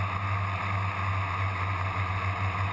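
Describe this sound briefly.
Quadcopter's electric motors and propellers running with a steady, loud hum, picked up by a camera mounted on the craft itself.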